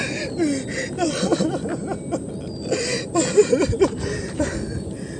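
A man's soft chuckling and muttering, with a few scattered clicks and a dull thump about three and a half seconds in.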